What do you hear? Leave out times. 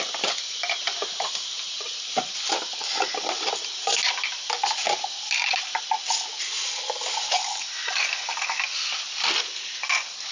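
Food frying in a pan with a steady sizzle, while a utensil stirs it and knocks against the pan.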